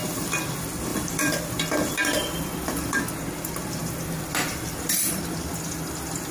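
A metal spatula scraping and knocking against the pot as chopped onions are stirred in hot oil, over a steady sizzle of the onions frying. The stirring strokes stop about five seconds in, leaving only the sizzle.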